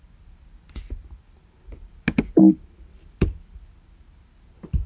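Several sharp clicks as a computer is worked between recordings, with a brief low pitched sound about two and a half seconds in, the loudest moment.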